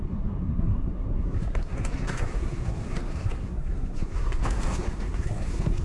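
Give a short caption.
A hooked ballan wrasse played to the side of a small boat on a rod and reel: steady reel winding over a low rumble.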